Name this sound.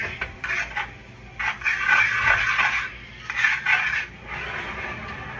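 spoon and pan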